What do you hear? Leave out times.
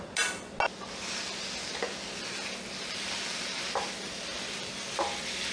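Ground beef with green chili peppers sizzling in a nonstick frying pan, a wooden spoon repeatedly knocking and scraping against the pan as the meat is broken up and stirred.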